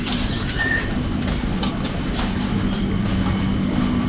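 Alley ambience: a steady low mechanical hum with scattered small clicks and knocks, and a brief high chirp about a second in.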